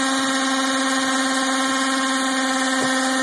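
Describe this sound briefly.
Power drill boring into brick mortar beside a wall vent hood.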